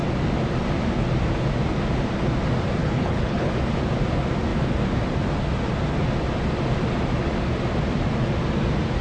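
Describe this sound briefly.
Steady, deep rushing of a large waterfall in flood, heard from afar, an even noise that does not change.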